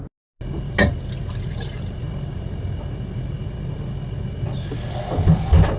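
Kitchen sink tap running for about a second into a glass jug, about four and a half seconds in. Sharp knocks of handled kitchenware come once early on and twice while the tap runs.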